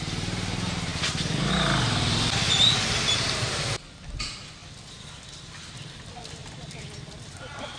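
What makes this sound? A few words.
motor vehicle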